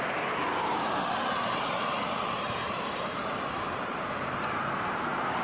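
Passing vehicle noise, a steady rushing sound that is loudest at the start and slowly fades.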